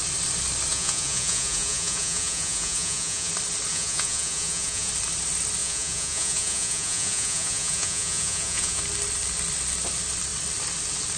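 Diced red onion sizzling in a little oil in a stainless steel pan: a steady frying hiss with a few small pops.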